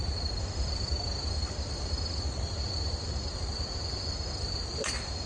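A golf club striking the ball off the tee: one sharp crack about four and a half seconds in, a well-struck shot. Behind it, crickets chirr with a steady high tone, and wind rumbles low on the microphone.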